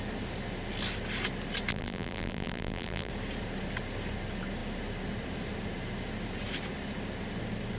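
Steady low rumble and hum of an idling car heard from inside the cabin, with a few brief crackling rustles around a second in and once more about six seconds in.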